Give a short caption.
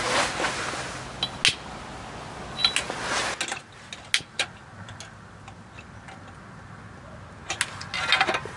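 Scattered sharp clicks and light knocks of glass lamps and small objects being handled and set down on a wooden table, a dozen or so in all, with brief rustling between them.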